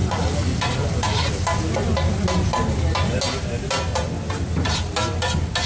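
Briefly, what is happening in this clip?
Metal spatula rapidly chopping and scraping eggs and sausage on a hot flat steel griddle: a fast, irregular clatter of blade strikes over the sizzle of frying, with a steady low hum underneath.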